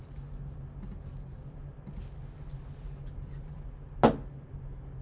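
Steady low hum with faint small handling clicks, then one sharp clack about four seconds in as a hard plastic trading-card holder is lifted off a stack of other cased cards.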